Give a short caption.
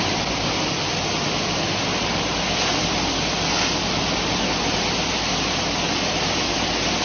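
Steady rushing of a high-pressure water jet from a hose, blasting a sand pile down into watery slurry. A low, steady machine hum runs underneath.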